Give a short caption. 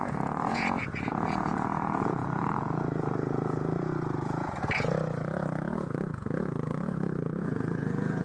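Enduro dirt-bike engine riding off-road, its pitch rising and falling again and again as the throttle is worked, with knocks and rattles from the rough ground.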